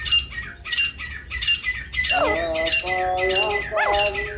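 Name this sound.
francolin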